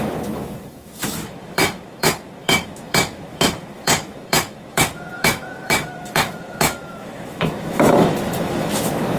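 Hand hammer striking a red-hot bar of 1 inch by 3/16 inch mild steel on an anvil, shaping it into a frying pan handle: about a dozen ringing blows, roughly two a second. A steady rushing noise comes before and after the blows, and there is a loud clatter about seven and a half seconds in.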